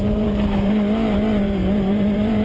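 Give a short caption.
Toyota Starlet KP61 rally car's engine driven hard on a stage. Its note repeatedly climbs under throttle and drops back at gear changes and lifts, over steady wind and road noise.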